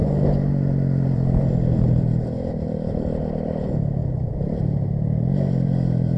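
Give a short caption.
Grom-clone mini motorcycle's single-cylinder engine under riding load, its revs swinging up and down.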